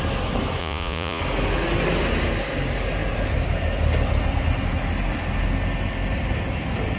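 Heavy diesel construction machinery running with a steady low engine rumble, and a couple of sharp knocks near the end.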